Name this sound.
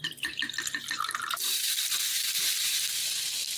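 frying pan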